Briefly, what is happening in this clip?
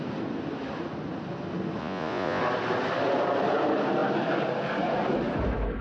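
F/A-18 Hornet fighter jet taking off.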